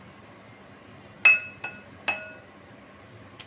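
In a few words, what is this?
rolling pin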